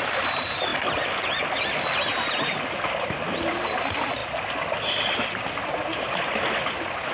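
A herd of cattle wading through a shallow muddy canal, their legs and hooves sloshing and splashing in the water. Several short high bird calls ring out over it.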